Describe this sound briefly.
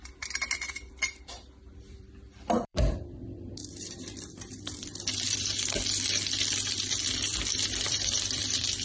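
Two sharp knocks.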